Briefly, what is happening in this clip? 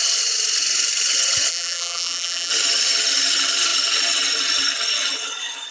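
Turning gouge cutting the outside edge of a spinning wooden bowl on a lathe: a steady shearing noise of shavings being cut, with the lathe's steady hum beneath.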